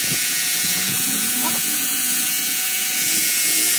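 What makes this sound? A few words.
cordless drill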